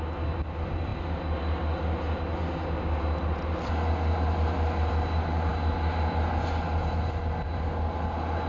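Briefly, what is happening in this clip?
Diesel-electric freight locomotives, three Norfolk Southern units and a leased SD40-2, running as the train moves slowly: a steady low engine drone with a faint held tone.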